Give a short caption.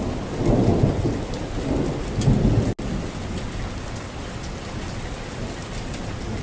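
Steady rain hissing.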